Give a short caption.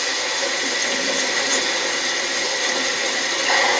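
Steady hiss of rain or running water on a film soundtrack, heard through a TV's speakers and picked up by a phone.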